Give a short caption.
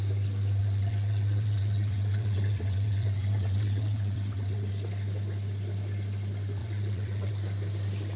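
Aquarium filter pump running with a steady low hum, with water splashing and trickling where the flow churns the surface.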